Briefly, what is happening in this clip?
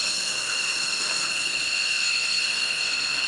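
F-16 fighter jet's turbofan engine idling on the ground before taxi: a steady, loud whine with several shrill high tones over a rushing noise.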